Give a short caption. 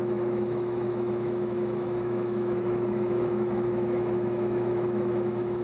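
JET belt and disc sander running with a steady, loud hum while a balsa wood dragster body is sanded on its belt.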